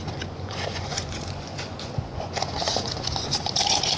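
Clear plastic zip-top bag crinkling and rustling as it is handled, with small scattered clicks; faint at first and louder near the end.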